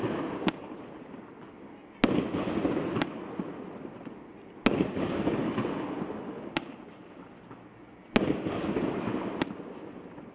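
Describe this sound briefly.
500-gram 'Last Hoorah' firework cake firing its shots one after another.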